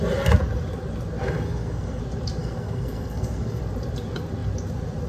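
Soft, wet squishing of a spoon pressing cream cheese and spinach filling into raw chicken breasts. A few faint light clicks sit over a steady low background hum.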